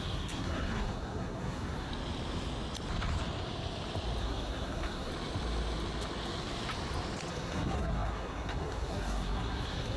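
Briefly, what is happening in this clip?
Steady outdoor background noise with a low rumble, like distant traffic and wind, broken by a few sharp clicks and knocks.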